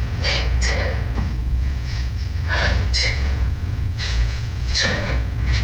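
A woman's faint, effortful breathing from the strain of leg lifts: a few short, airy breaths and sighs spaced irregularly over a low room hum.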